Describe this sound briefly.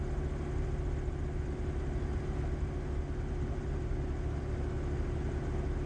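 Rotax 912 four-cylinder engine of an AeroTrek/EuroFox light sport aircraft idling steadily, its propeller turning slowly, heard from inside the cockpit.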